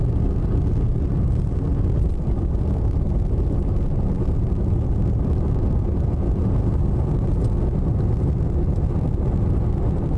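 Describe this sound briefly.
Steady low rumble of a car driving at road speed, heard from inside the cabin.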